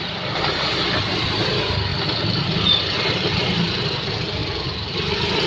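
A motor vehicle's engine running steadily, with street noise.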